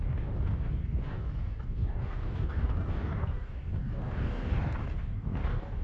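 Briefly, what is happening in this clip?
Helmet-mounted camera riding a downhill mountain bike down a dirt trail: heavy wind buffeting on the microphone, with tyres running over dirt and roots and the bike rattling over bumps as frequent clicks and knocks.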